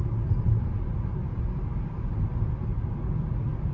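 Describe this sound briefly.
Steady road and tyre noise with a low rumble, heard inside a 2021 Toyota Corolla's cabin cruising at about 40 mph.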